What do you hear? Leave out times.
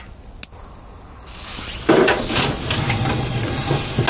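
A Korsar firecracker going off inside a washing machine.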